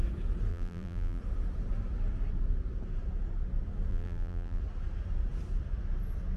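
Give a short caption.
Steady road traffic noise from cars passing on a busy city street, a continuous low rumble without breaks.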